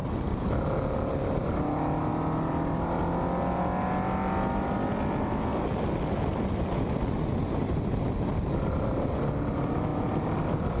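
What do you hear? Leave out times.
Westfield kit car's engine accelerating hard on track, its pitch rising repeatedly as it runs up through the revs and gears, over steady wind and road noise.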